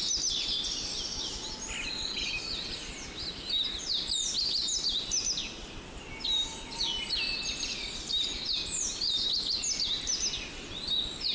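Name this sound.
birds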